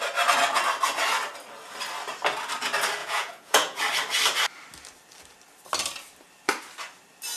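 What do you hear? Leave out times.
A utensil scraping stuck-on baked egg out of a metal muffin top tin, which was not greased enough.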